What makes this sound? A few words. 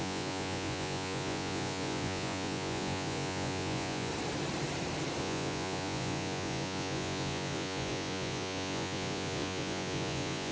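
stream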